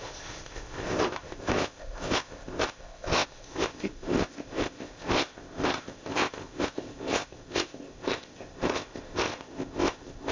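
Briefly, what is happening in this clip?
Matcha shaved ice dusted with milk powder being bitten and chewed: rapid, crisp crunching throughout.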